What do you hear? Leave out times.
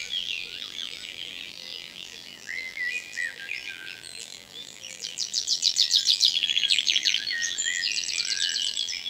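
Outdoor birdsong.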